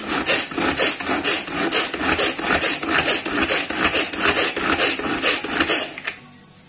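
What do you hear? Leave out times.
Pull-cord hand food chopper chopping tomatoes and green chillies.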